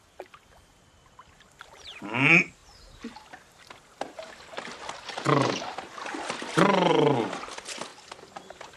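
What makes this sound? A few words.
water splashing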